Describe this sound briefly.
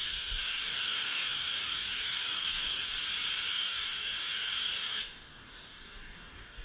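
Gravity-feed paint spray gun hissing as it sprays basecoat in long steady passes.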